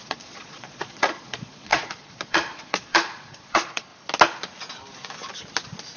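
Wooden baton knocking on the back of a hatchet to drive it into a bone-dry, hard log along a natural crack. Six sharp knocks land about two-thirds of a second apart, with lighter taps between them, and the strikes fade to faint taps for the last few seconds. The log is not splitting: the crack looks too shallow.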